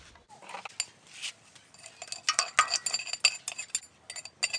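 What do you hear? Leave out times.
Metal clinking and clanking of a Petromax FT3 cast-iron Dutch oven, its wire bail handle and lid being handled. A few faint knocks come first.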